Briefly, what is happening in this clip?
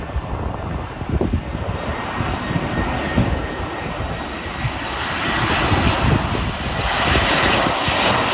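Twin jet engines of an easyJet Airbus A320-family airliner rushing as it comes in low on final approach to land.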